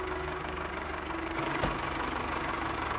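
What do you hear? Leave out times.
Small electric motor of a toy mini tractor running steadily, with a rattle from its gears and drive.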